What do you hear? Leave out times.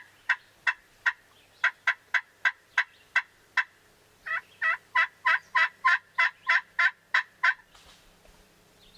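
Series of turkey yelps: about two dozen short, sharp notes in three runs.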